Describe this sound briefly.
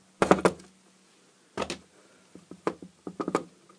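Irregular clicks and knocks of pliers and small metal parts being handled against an aluminium LED floodlight casing, a dozen or so short taps.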